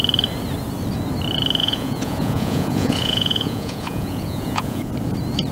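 Chorus frogs calling: three short pulsed trills, about a second and a half apart, over a faint hush, with a couple of faint clicks near the end.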